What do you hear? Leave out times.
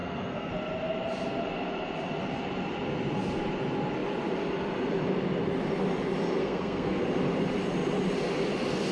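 Seoul Subway Line 7 electric train pulling out of the station and speeding up. The rolling noise of its wheels on the rails grows louder, and the electric motor's whine glides in pitch as it gathers speed.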